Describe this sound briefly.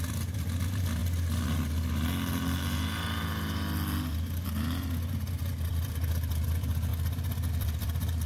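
Sand drag buggy and sand rail engines running and revving hard while the machines spin on paddle tires in loose sand.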